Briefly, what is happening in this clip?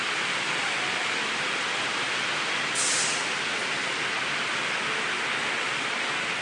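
Roller-type veneer dryer running with a steady, even noise.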